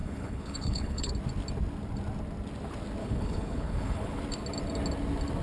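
Motorboat running across the lake, a low engine drone under wind rumble on the microphone, with the hum growing a little in the second half. A few brief clusters of faint high clicks come and go.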